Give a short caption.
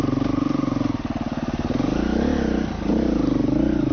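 Off-road dirt bike engine running under throttle, its pitch dipping and climbing again several times as the rider works it up a muddy, rutted trail.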